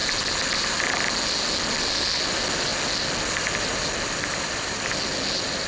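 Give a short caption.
Wind rushing over the on-bike microphone at road speed, with the Honda VTR1000F Firestorm's V-twin engine running underneath.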